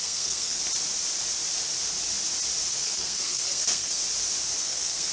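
Waterfall pouring into a rock pool close to the microphone: a loud, steady hiss of falling water, with one brief tap about three and a half seconds in.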